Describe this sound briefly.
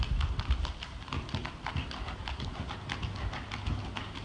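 Hoofbeats of a ridden dressage mare on the sand footing of an arena.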